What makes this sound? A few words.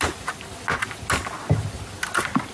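wood chopping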